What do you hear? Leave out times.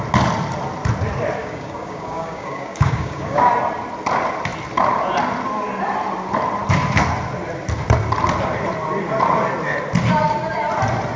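Volleyballs struck by hands on sand courts in a large indoor hall: sharp slaps at irregular intervals.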